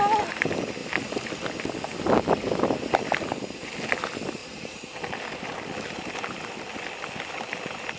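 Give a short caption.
Mountain bike rolling over a dirt and gravel road: tyre noise with irregular rattles and clicks from the bike.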